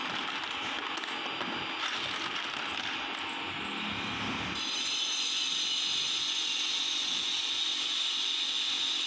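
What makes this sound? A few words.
metal bolts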